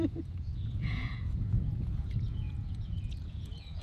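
A short animal call, about half a second long, about a second in, over a steady low rumble.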